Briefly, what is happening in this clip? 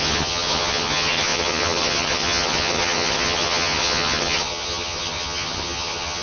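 Heavy rain pouring down in a steady hiss.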